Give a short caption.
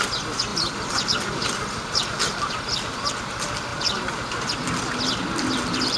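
Many small birds chirping in short, high, falling notes over a background of faint, indistinct crowd chatter.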